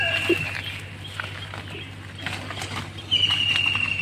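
A bird's high, thin whistled call, held about a second and falling slightly in pitch, heard twice: once at the start and again near the end. Faint rustles and snaps in the undergrowth come in between.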